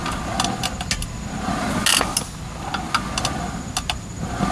Rowing Machine With Hawk
From a session on the rowing machine outside with a Hawk in the backround.